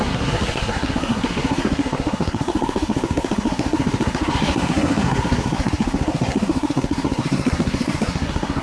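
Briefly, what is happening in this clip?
A motor scooter's small engine running while riding, heard close up with a steady low rumble.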